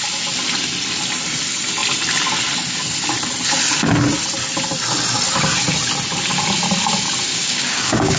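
Kitchen tap running steadily into a stainless steel sink as sweet potatoes are rinsed by hand under the stream. A few sharp knocks stand out, about three and a half seconds in and again near the end.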